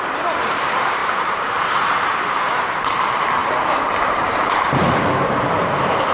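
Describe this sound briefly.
Ice hockey in play heard on the ice.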